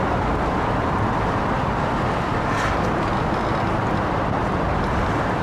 You can hear cars driving on wet asphalt, it's snowing. Warm winter. Day.
Москва, Центральный федеральный округ, Россия, 4 February